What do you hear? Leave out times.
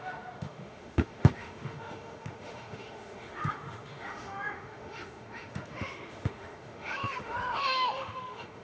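Players' voices calling out across an indoor soccer field, with sharp thuds of a soccer ball being kicked.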